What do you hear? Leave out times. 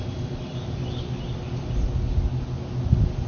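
Outdoor yard ambience.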